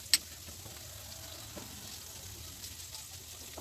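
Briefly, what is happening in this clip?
Sliced onions frying in oil in a steel wok: a faint steady sizzle with a few sharp pops.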